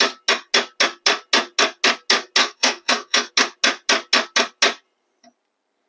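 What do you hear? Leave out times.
Small brass-headed hammer tapping a steel punch, driving a roll pin into a pinned AR-15 gas block.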